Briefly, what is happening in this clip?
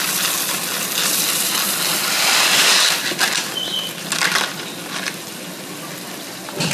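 Dry arborio rice pouring into a pan of oil and onions sizzling.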